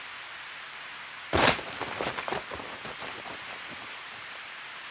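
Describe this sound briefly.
Heavy rain falling steadily on stone paving.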